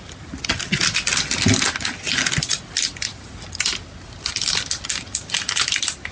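Handling noise from a plastic powder compact held and worked close to the microphone: quick crinkly rustles and small clicks. They come in two stretches, starting about half a second in and again about four and a half seconds in.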